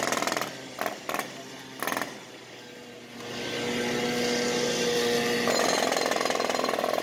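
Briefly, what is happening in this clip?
Jackhammer breaking up street pavement.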